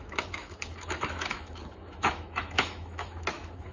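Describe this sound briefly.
Scissors snipping and clear plastic wrapping crinkling as it is cut and pulled off a plastic toy case: a quick, irregular run of clicks and crackles over a low steady hum.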